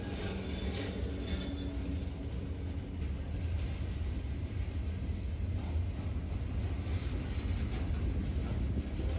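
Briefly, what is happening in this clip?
Freight cars rolling past over steady low rumble, their wheels knocking now and then over rail joints.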